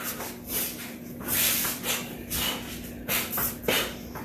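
A person shadowboxing an elbow-and-knee combination: a series of short, sharp exhales with the strikes and feet scuffing on foam floor mats.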